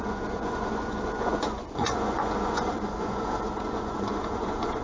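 Vehicle engine idling steadily, heard from inside the cab, with a few sharp clicks about two seconds in.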